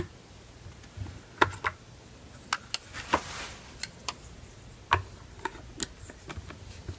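Scattered faint clicks and taps of hard plastic as the screwed-on battery cover on the back of a Keysight U1231A handheld multimeter is opened and fitted back on, with a brief rustle of handling partway through.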